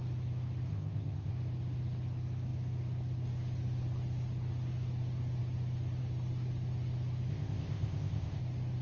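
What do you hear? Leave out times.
Ski boat's inboard engine running steadily at towing speed with a strong, even low hum, over the rush of the churned water in its wake.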